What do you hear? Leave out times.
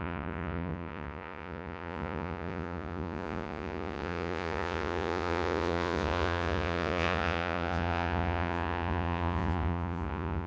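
Airbus A330-300 airliner on final approach with its Rolls-Royce Trent 700 engines at approach power.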